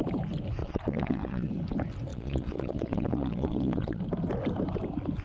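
Dishwasher running its wash cycle, heard from inside the tub: water spraying and splashing against the camera as a loud, muffled, continuous rush, with many small spattering ticks.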